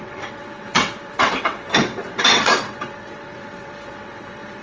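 Metal spoon scraping and knocking against the side of a stainless steel pot of thick cooked vegetables: four or five short strokes in quick succession, stopping about three seconds in.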